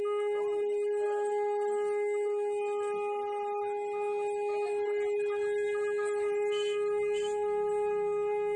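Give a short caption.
Conch shell (shankha) blown in one long blast held at a single steady pitch, loud and unbroken.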